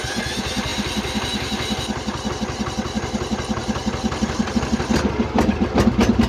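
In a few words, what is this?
lawn mower engine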